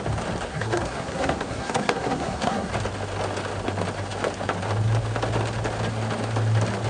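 Rain falling on a car, heard from inside the cabin: a steady patter with many separate drops ticking against the roof and glass, over a low steady hum.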